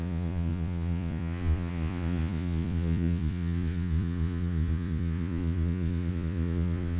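Wind buffeting a GoPro's microphone, a steady rough rumble.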